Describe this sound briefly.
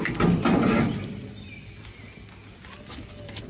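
Metal tongs clicking and knocking against the grill grate and a wooden board as grilled chicken pieces are lifted off the grill.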